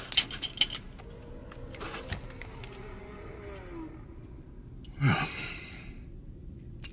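Metal cartridges clicking against each other as they are handled in a palm: a quick run of clicks at the start and a few lighter ones near the end. About four and a half seconds in, a man lets out a heavy sigh that falls in pitch.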